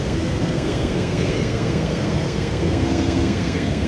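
Steady low rumble of small hatchback car engines running at low speed as the cars creep through the manoeuvre, with outdoor background noise.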